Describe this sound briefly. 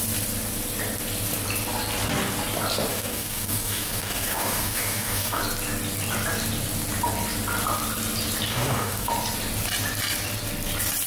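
Butter, mushrooms and burger buns sizzling on a hot ridged flat-top griddle, with scattered knocks and scrapes of a metal spatula.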